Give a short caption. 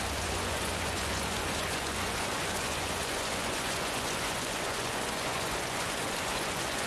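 Steady rain falling: an even hiss with a fine patter of individual drops.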